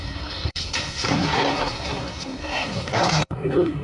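Background voices and a bird cooing, with a short loud burst just before an abrupt cut about three and a half seconds in.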